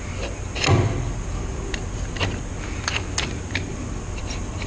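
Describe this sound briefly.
Wooden hand screw clamp being fitted and tightened onto a workpiece on a workbench.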